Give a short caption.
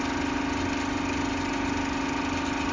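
50-ton hydraulic press's pump motor running with a steady multi-pitched hum.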